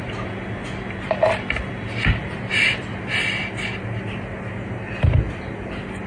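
A metal spoon clicking and scraping against a glass jar and a pot while thick palm sugar syrup is scooped out, with a dull thump just before the end, over a faint steady hum.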